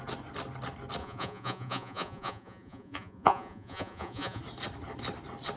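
Cleaver chopping celery on a wooden cutting board: quick, even knocks of the blade on the board, about four or five a second. A short pause a little before halfway is followed by one louder chop.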